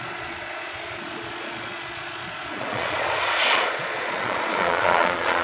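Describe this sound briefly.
Eureka Forbes Euroclean Bullet 1300 W vacuum cleaner running in blower mode, a steady motor whine with a rush of air.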